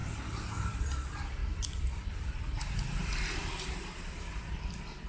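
A small screwdriver and loose metal parts of a spinning reel's bail assembly clicking now and then during disassembly, over a steady low rumble.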